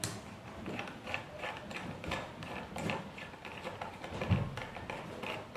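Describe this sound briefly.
Small precision screwdriver turning a tiny screw in an opened laptop hard drive, faint irregular metallic clicks and scrapes.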